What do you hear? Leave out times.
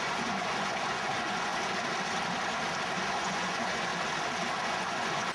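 Steady rushing water, like a stream.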